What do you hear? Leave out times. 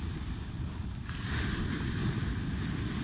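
Wind buffeting the camera microphone with a steady low rumble, over surf washing onto a sandy beach.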